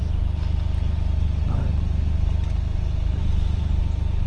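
Chevrolet Colorado pickup's engine idling, a steady low hum heard from inside the cab.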